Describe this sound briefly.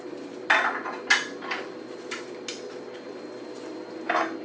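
Irregular metal clanks and rattles, a dozen or so sharp knocks in clusters, as steel swing arms are handled and fitted onto the posts of a two-post car lift. A faint steady hum runs underneath.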